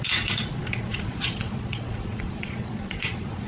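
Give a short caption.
Scattered light clicks and clacks as the hard parts of a rifle's folding stock adapter are handled and fitted together.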